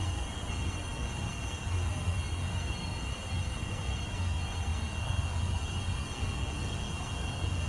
Mid-Town Belvedere, Baltimore, MD, USA - Lamp Post Buzzing
The sound of a buzzing lamp post, as well as traffic and a helicopter flying overhead. Recorded with the onboard Zoom H4n Microphones